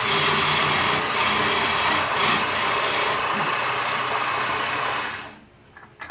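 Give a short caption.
Wood lathe running with a hand tool scraping against the spinning wooden baluster: a steady motor hum under a rough scraping noise.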